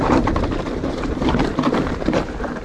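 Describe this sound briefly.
Mountain bike riding over a rough trail: a continuous rush of tyre and wind noise, with many small rattles and knocks.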